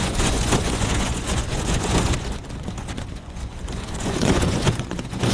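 Wind blowing across an outdoor microphone, a steady rush of noise, with two sharp knocks in the last two seconds.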